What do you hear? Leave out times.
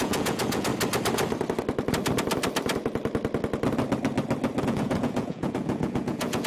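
Belt-fed machine guns firing bursts of rapid, very loud shots, one burst after another.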